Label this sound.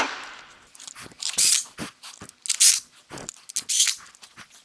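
cordless drill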